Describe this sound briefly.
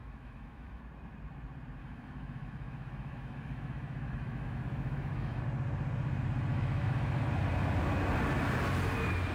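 Trains passing at the lineside. A rumble fades away, breaks off suddenly.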